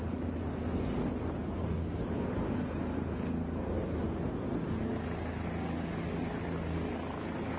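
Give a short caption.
Light turbine helicopter descending and touching down on a helipad: a loud, steady rotor drone with a low throb, thick with rotor-wash noise.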